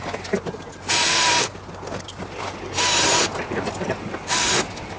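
An air tool, such as an air drill, runs in three short bursts about a second and a half apart: a loud hiss with a steady whine in it. The last burst is the shortest. Small clicks of handling come between the bursts.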